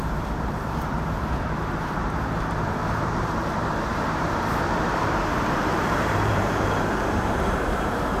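City road traffic: steady tyre and engine noise, with a passing vehicle growing louder toward the middle and fading again.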